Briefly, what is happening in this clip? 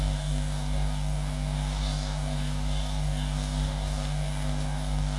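Steady electrical mains hum, low and buzzy with many overtones, running unchanged through the audio feed. Faint short high chirps are scattered over it.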